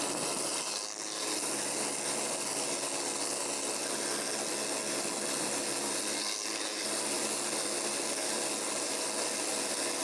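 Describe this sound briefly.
Pressure-washer surface cleaner running over concrete: a steady hiss of high-pressure water from its spinning spray bar, with a steady hum underneath.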